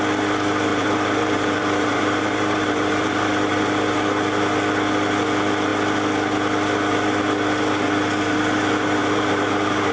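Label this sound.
lawn mower engine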